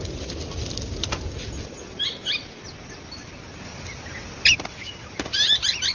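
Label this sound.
parrot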